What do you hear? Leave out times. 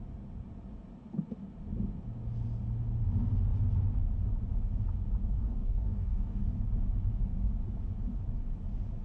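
A car driving, its engine and tyres making a low, steady rumble.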